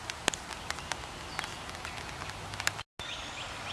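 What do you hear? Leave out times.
Rain dripping in a wetland, heard as scattered sharp drip ticks over a faint hiss.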